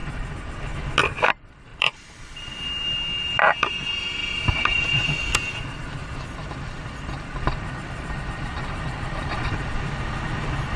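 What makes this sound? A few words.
vehicle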